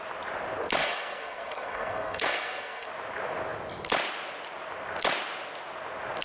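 Rock Island Armory M200 .38 Special revolver fired six times, one shot about every second to second and a half.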